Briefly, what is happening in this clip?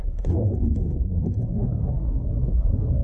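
Loud, continuous low rumble of wind and handling noise on a body-worn camera's microphone, with a few scattered knocks, as an angler brings a hooked fish to the boat.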